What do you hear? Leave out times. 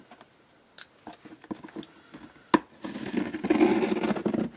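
A cardboard shipping box being opened: a folding utility knife slicing through the packing tape.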